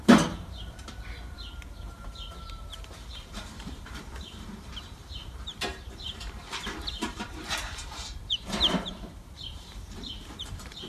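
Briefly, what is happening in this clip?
Young chicks about ten days old peeping over and over in short, high, slightly falling calls.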